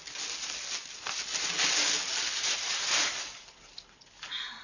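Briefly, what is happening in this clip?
Gift wrapping and tissue paper being torn and crumpled by hand.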